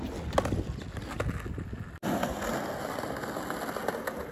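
A skateboard clacks sharply on paving right at the start, followed by a couple of lighter knocks. After a sudden break about two seconds in, skateboard wheels roll steadily over brick paving.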